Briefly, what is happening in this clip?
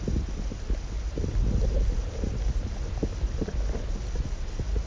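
Underwater pond ambience picked up through an action camera's waterproof housing: a low steady rumble with scattered soft clicks and ticks, and a faint high whine.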